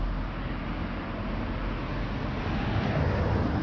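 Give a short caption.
Road traffic passing: a steady rush of tyres and engines with a low rumble.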